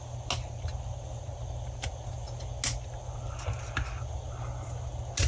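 Hard plastic clicks and snaps of a heavy-duty phone case being handled and pried apart: three sharp clicks, the loudest about two and a half seconds in, with fainter ticks between.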